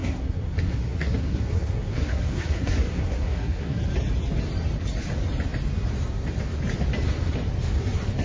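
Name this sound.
train horn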